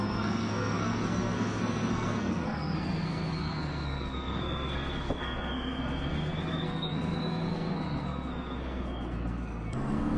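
2005 Duramax LLY 6.6 L V8 turbo diesel, fitted with a 64 mm turbo and a 4-inch exhaust, pulling down the road with its high-pitched turbo whistle rising and falling as the engine note changes. Near the end the engine note climbs again and a new, higher whistle starts to rise. The truck itself is quiet; the turbo whistles.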